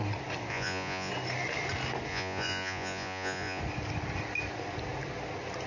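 A metal fork tapping and scraping on a plate of fried noodles while someone eats, with a few sharp clinks and faint chewing.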